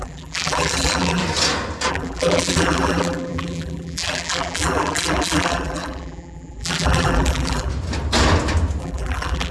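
Sheet-metal floor pieces of the removable firewall being worked loose: a series of loud metal clanks and scrapes with sudden starts, some ringing briefly.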